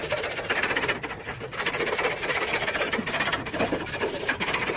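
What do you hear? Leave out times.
Hand spreader scraping body filler across a steel motorcycle fuel tank in quick, continuous strokes, the rasp of the blade on the metal.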